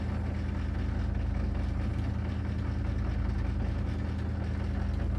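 LG Direct Drive front-load washer growling on start-up: a loud, steady low hum with a fast buzz through it. The growl comes from a faulty drain pump, which the uploader found to be the cause.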